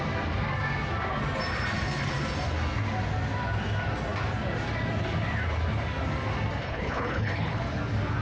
inside a big store in the manga department movie and game automats sounds everywhere
international city scapes - social ambiences